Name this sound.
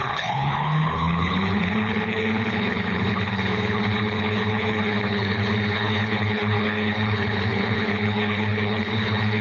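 quadcopter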